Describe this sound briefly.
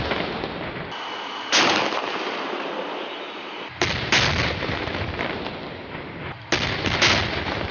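Gunfire.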